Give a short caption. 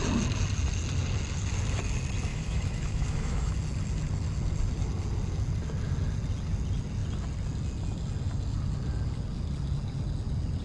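Clockwork wind-up motor of a wooden toy boat whirring as it drives the propeller through the water.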